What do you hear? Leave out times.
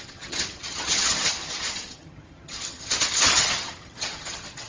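Brown packing paper crinkling and rustling in irregular bursts as two cats wrestle and scramble in it.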